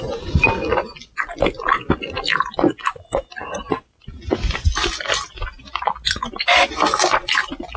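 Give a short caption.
Close-miked eating.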